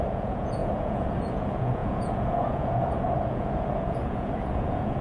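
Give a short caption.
Beijing subway train running between stations, heard from inside the carriage: a steady rumble of wheels on rails with a wavering mid-pitched drone.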